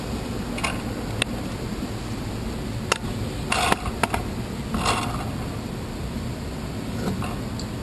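Bicycle rolling along a sidewalk, heard through a handlebar-mounted GoPro in its housing: a steady low rumble broken by a scatter of sharp clicks and short rattles, with a brief cluster of them around the middle.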